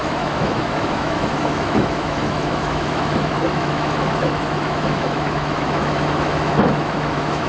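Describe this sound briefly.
Kobelco SK380SR excavator's diesel engine running steadily.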